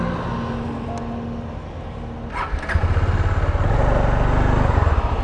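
Motorcycle engine running quietly, then growing louder and pulsing from about three seconds in as the bike pulls away.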